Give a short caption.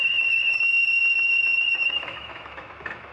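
Metal lathe boring out a motorcycle wheel hub's bearing bore: the tool bit cuts inside the spinning hub with a screeching, chattering whine, the stage where the bore is opened up to take a press-fit sleeve for the bearing.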